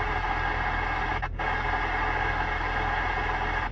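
FM receiver static hiss from a mobile VHF amateur radio being stepped through NOAA weather radio channels where no voice is coming through. The hiss briefly drops out about one and a half seconds in as the channel changes, then cuts off just before the end, over a low steady hum.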